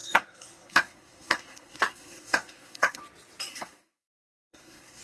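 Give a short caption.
Knife chopping on a cutting board.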